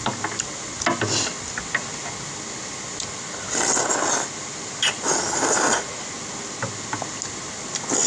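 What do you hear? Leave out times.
A person eating noodle soup: chopsticks click against a glass bowl now and then, with mouth and chewing sounds.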